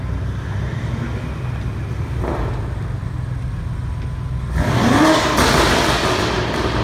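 Tuned BMW M5 Competition's twin-turbo V8 running at low speed, given a short rev about four and a half seconds in, with a single sharp crack near the peak of the rev.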